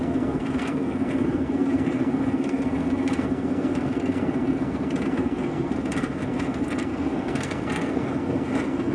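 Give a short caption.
Steady road noise inside a car cruising at highway speed: tyres and engine make a constant low drone with a steady hum in it, and light ticks and rattles come and go.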